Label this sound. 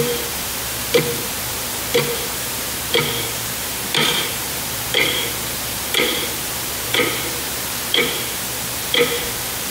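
clock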